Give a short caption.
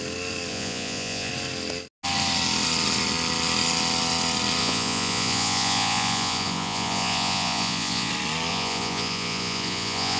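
Backpack brush cutter engine running while its trimmer head cuts grass, its pitch wavering up and down.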